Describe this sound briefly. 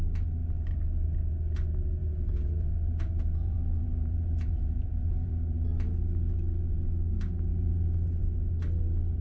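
Motorhome engine and road rumble while driving.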